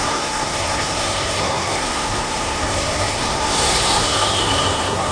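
Cable tray roll forming machine running: its drive motors and turning forming rollers give a steady hum and hiss, with a faint steady whine over them. A brighter hiss swells for about a second and a half from about three and a half seconds in.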